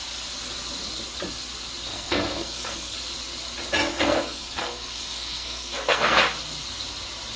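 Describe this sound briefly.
Breaded chicken pieces shallow-frying in oil in a skillet, a steady sizzle.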